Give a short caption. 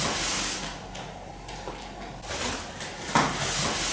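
Leather-and-vinyl grappling dummy rubbing and shifting as it is pulled into a choke hold, in two soft swells of rustling.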